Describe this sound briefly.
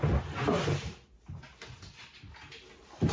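A desk drawer is pulled open and things are rummaged through inside it, giving a run of irregular knocks, clatters and rustles.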